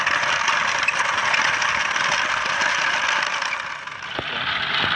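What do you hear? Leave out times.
Wheels of a wooden model train rolling over a gravelly dirt path, a steady rattle and clatter.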